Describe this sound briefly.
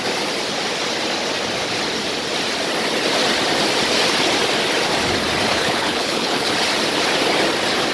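Hard, heavy rain pouring down in a dense, steady hiss.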